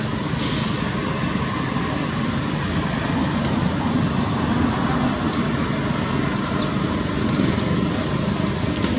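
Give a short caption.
Steady outdoor background noise: a continuous rumble and hiss with a few faint brief clicks, and no monkey calls.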